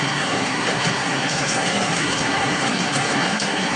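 Hot oil sizzling and crackling steadily around breadcrumbed, egg-dipped chicken sticks deep-frying in a metal pan.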